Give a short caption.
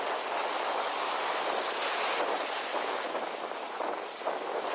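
Strong wind buffeting the microphone over waves breaking on a rocky lakeshore, a loud, continuous rushing with gusts rising and falling.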